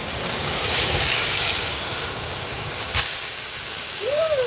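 Steak sizzling loudly in a very hot cast iron skillet, a steady hiss that swells during the first second. A single sharp click about three seconds in.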